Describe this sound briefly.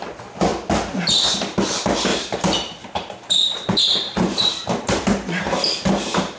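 Boxing gloves landing in quick, irregular clusters of punches during sparring, mixed with short high squeaks of sneakers on the gym floor as the boxers move.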